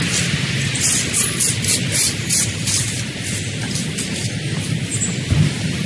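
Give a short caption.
Garden shears snipping.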